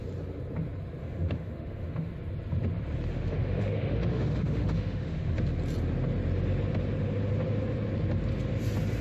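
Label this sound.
vehicle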